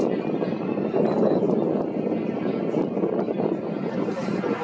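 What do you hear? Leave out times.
A Bombardier Dash 8 Q400 turboprop's two Pratt & Whitney PW150A engines running at low power as it taxis, a steady rumbling hum with a faint high whine that rises slowly.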